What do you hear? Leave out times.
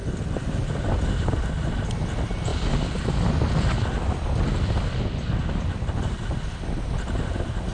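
Wind rushing and buffeting over the microphone of a paraglider in flight.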